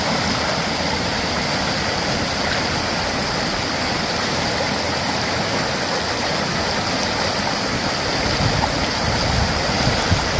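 River water rushing steadily over a salmon river's stones, with a few soft low bumps near the end.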